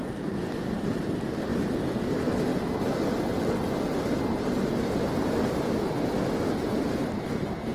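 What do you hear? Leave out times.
Radio-controlled model airplane in flight, heard from its own onboard camera.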